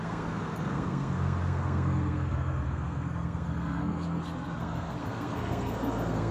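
A motor vehicle engine running close by: a low, steady hum that swells about half a second in and eases off near the end, over background traffic noise.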